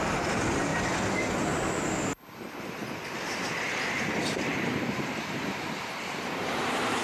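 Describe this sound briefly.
Steady traffic noise from a slow-moving jam of cars and heavy trucks.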